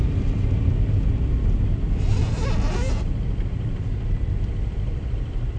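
Car driving on a snow-covered road, heard from inside the cabin: a steady low rumble of tyres and engine, with a brief hiss lasting about a second, starting about two seconds in.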